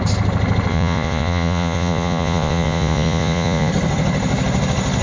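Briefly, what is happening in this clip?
CH-47 Chinook tandem-rotor helicopter flying low past.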